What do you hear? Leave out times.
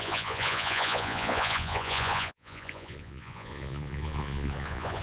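Feet wading through shallow, muddy paddy-field water, splashing irregularly with each step.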